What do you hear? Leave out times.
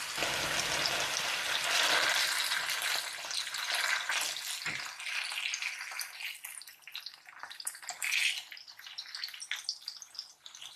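A fish steak and vegetables sizzling in a frying pan.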